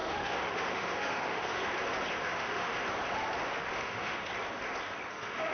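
Audience applauding steadily, with a woman's voice coming back in near the end.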